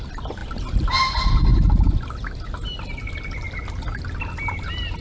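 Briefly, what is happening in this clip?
Woodland birds singing and calling in short chirps and trills over a faint trickle of creek water, with one brief low rumble.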